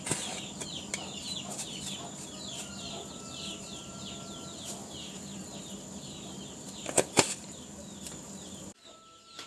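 Water boiling hard in a steel pot on a gas burner: a steady hiss and hum with rapid bubbling ticks, and two sharp clicks about seven seconds in. Near the end the sound drops to a much quieter room.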